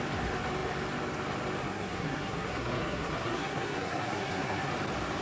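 A small river boat's motor running steadily at constant speed, with the wash of the boat moving through the water.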